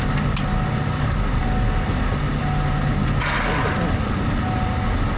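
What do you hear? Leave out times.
Ford F-350 diesel engine being cranked over by the starter without firing, a steady low churning as the high-pressure oil system primes.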